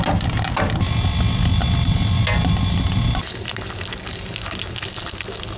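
Crackling and sizzling on a camp wood stove, over a low rumble that cuts off suddenly about three seconds in, leaving quieter crackling and hiss.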